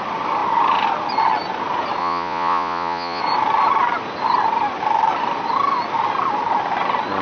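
A large flock of sandhill cranes calling, many overlapping rolling calls blending into a constant, faint chorus that swells and ebbs.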